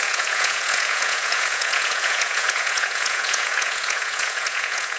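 Audience applauding: dense, steady clapping from a large crowd, easing slightly near the end.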